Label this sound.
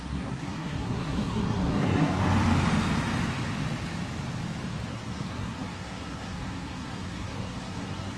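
car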